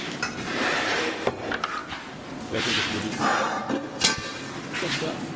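Low, unclear speech over a few sharp knocks and scrapes of heavy enamelled cast-iron cookware being lifted and set down on a shelf.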